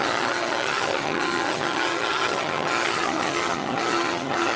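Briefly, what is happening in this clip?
Ford Mustang doing a burnout: the engine is held at high revs that rise and fall again and again, while the spinning rear tyres squeal steadily.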